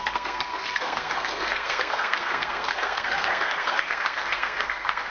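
Audience applauding, with the last of a boxing ring bell's ring fading out about half a second in.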